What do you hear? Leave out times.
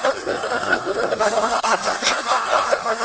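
A group of people laughing together, many voices overlapping, with some talk mixed in.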